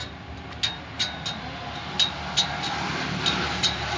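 Hand file stroking the teeth of a steel bandsaw-mill blade to sharpen it, about two strokes a second, each with a sharp metallic click and a brief ring from the blade. A steady low engine hum runs underneath and grows louder in the second half.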